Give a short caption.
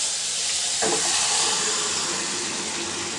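Pressure-cooked mutton chops and their liquid poured into hot oil with Kashmiri red chilli in a kadai.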